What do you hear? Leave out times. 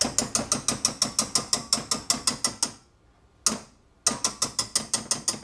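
Wire balloon whisk beating thick chocolate batter in a stainless steel saucepan.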